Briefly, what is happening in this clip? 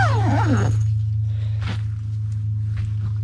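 Footsteps crunching on a pine-needle forest floor under a steady low hum.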